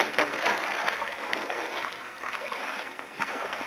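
Water splashing and sloshing around a slotted plastic crate tipped into a shallow river to release trout, over the running stream. The splashing eases off near the end, with one sharper knock about three and a half seconds in.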